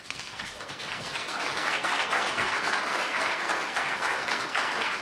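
Audience applauding, building up over the first second or two and then holding steady.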